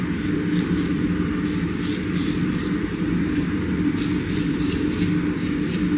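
Straight razor scraping across the skin in short, light, quick strokes, shaving the eyebrow and forehead area, in three runs of strokes over a steady low hum.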